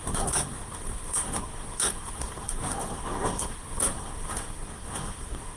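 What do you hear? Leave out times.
Handling noise of craft wire being twisted onto a grapevine wreath frame: scattered light clicks and rustles at irregular intervals over a low steady hum.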